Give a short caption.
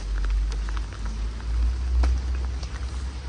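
Light rain with scattered drops ticking irregularly.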